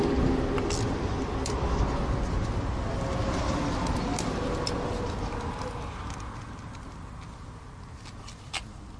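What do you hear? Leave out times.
Ratchet and metal hand tools clicking and clinking on a car engine.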